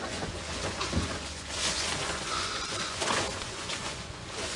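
A leather jacket handled and shifted about: faint rustling with a few soft thuds, and one sharp crackle about three seconds in.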